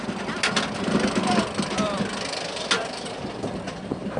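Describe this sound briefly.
Bolliger & Mabillard steel roller coaster train cresting the lift hill.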